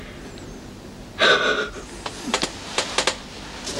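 A person's sharp breathy gasp about one and a half seconds in, followed by several small, quick clicks in the second half, like lip or mouth sounds at close range.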